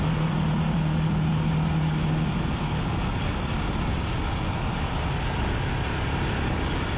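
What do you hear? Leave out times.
Rusi 250 motorcycle engine running on the move, its note shifting lower and higher several times as the speed changes, over a steady rush of wind and road noise.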